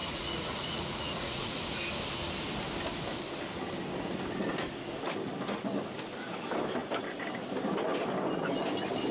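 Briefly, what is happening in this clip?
Steam locomotive sounds.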